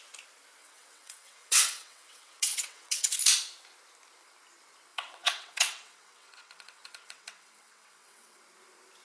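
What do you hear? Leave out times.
Hand tools clinking and knocking against metal as a long hex key and a torque wrench are fitted into a motorcycle frame's engine-mount spacer. The sharp clicks come singly and in small clusters.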